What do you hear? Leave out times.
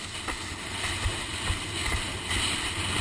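Wind buffeting a GoPro microphone and water rushing past a windsurf board sailing fast over choppy sea, with scattered sharp knocks.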